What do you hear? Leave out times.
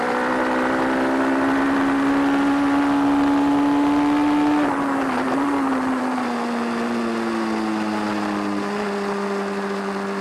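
1170 cc P&M Kawasaki air-cooled inline-four racing engine pulling hard at high revs under full throttle, heard onboard over wind rush.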